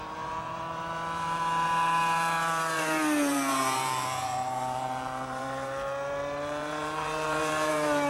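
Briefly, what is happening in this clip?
VVRC 40cc twin-cylinder gas engine of an RC aerobatic plane, exhaust run through a 2-into-1 header into a canister muffler, running in flight; the engine is new and still breaking in. Its pitch rises and falls with throttle and passes.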